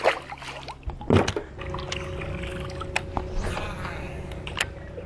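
Lake water splashing and dripping at the side of a boat, with a steady hum that starts about two seconds in.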